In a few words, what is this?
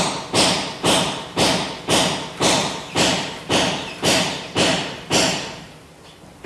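thumping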